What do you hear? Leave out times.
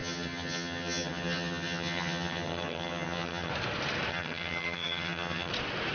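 Miniature steam locomotive and its train of goods wagons rolling past on the ride-on track, the wheel rumble growing louder as the train nears.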